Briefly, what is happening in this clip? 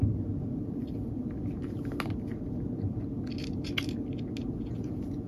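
A domestic cat chewing dry kibble.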